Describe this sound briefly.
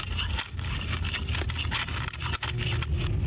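Crushed ice crackling and scraping as fingers dig through it in a clear plastic tray, with many small sharp clicks and a steady low rumble underneath.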